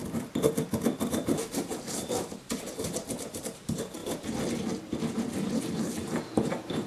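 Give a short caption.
Stone pestle grinding whole cumin seeds, garlic cloves and coarse salt in a basalt molcajete: a steady run of quick, irregular scraping and crushing strokes of stone on stone.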